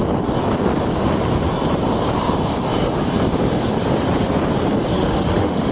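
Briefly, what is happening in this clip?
Jet engines of an Airbus A350 (Rolls-Royce Trent XWB) running steadily at taxi power, with wind buffeting the microphone.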